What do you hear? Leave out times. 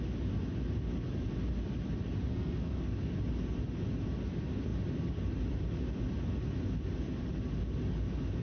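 Steady cabin noise of a jet airliner descending on approach: a constant loud rush of engine and airflow, heaviest in the low end.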